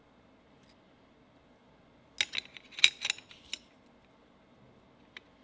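Table knife and fork clicking and scraping against a glass plate while cutting a scone: a quick run of sharp clicks about two and a half seconds in, then a single click near the end.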